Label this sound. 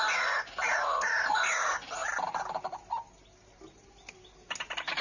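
waterhen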